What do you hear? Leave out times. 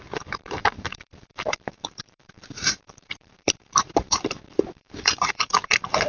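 Close-up mouth sounds of someone wearing braces eating frozen ice cream bars: quiet bites, crunching and wet chewing heard as irregular clusters of sharp crackles and clicks, with short pauses between.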